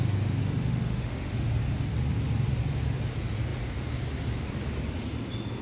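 Steady low background rumble, with a short high beep just before the end.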